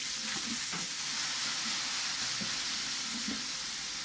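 Hot oil sizzling steadily in a cooking pot as fried onions and a green paste fry, stirred with a wooden spoon.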